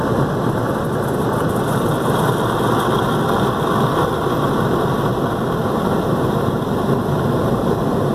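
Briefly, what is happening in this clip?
Steady low mechanical rumble with a rushing noise over it, heard from inside a stationary car at the exit of an automatic car wash.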